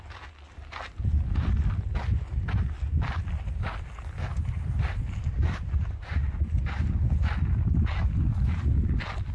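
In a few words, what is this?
footsteps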